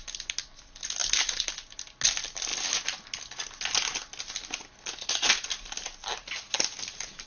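A Topps Chrome trading card pack's wrapper being torn open and crumpled by hand, a run of crinkling rustles, loudest about a third of the way in and again near the three-quarter mark.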